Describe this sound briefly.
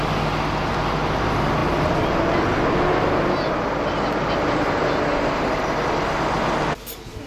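A motor vehicle's engine running steadily, with the chatter of a walking crowd.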